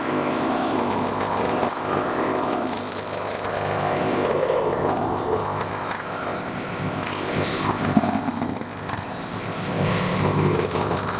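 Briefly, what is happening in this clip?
A stream of large touring motorcycles, mostly Harley-Davidson V-twins, pulling out and riding past one after another.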